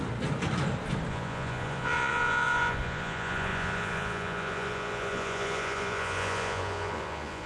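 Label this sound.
steam locomotive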